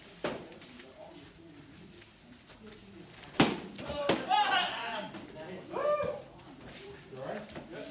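Practice swords striking shields in sparring: a few sharp knocks, the loudest about three and a half seconds in, followed by short shouts.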